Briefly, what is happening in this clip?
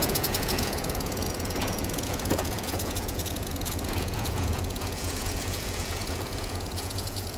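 EMD SW8 switcher locomotive's diesel engine running at low speed as it passes.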